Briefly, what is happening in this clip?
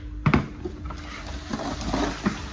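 Handling noise from a Hitachi DH24PC rotary hammer drill being picked up and turned over: its plastic housing and cord scrape and knock.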